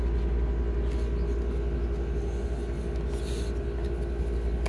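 Foil trading cards handled and gathered into a stack, with a brief soft scrape of cards sliding together about three and a half seconds in and a small click near the end, over a steady low hum.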